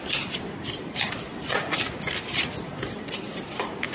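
Tarot cards being shuffled by hand: an irregular string of short, crisp card snaps and swishes.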